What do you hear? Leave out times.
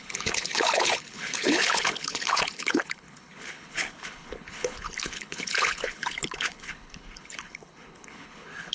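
Water sloshing and splashing in short bouts as a hand holds a caught fish in shallow lake water, with quieter drips and trickles between the bouts.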